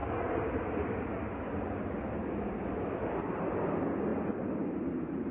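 Jet airliner engines, a loud, steady rushing noise as the plane passes.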